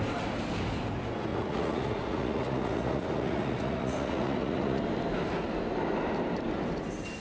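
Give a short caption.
New York City subway train running, heard from inside the car.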